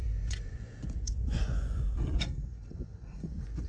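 Steel tyre lever and locking pliers clicking and scraping against a plough land wheel's rim as the tyre bead is worked back on: a few short, sharp metal clicks and a brief scrape over a steady low rumble.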